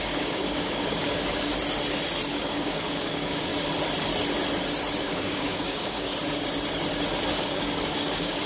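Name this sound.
spray gun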